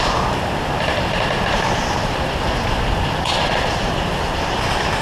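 Steady outdoor background noise with rustling, and one short sharp click or crack a little past halfway through.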